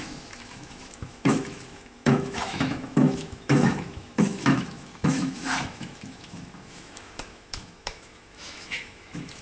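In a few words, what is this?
spatula in wok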